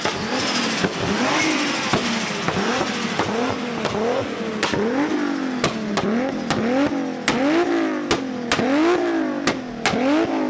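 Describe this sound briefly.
Mk4 Toyota Supra's straight-six engine revved over and over through a loud aftermarket exhaust.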